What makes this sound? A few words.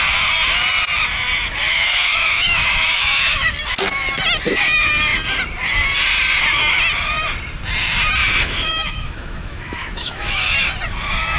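cockatoo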